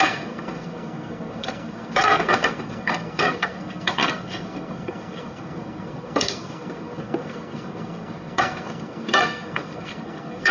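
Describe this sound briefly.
Irregular wooden knocks and clinks of a cooper handling barrel staves and setting them up inside an iron hoop, over a steady low hum.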